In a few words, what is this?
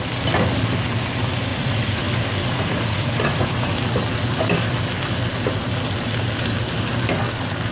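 frying pan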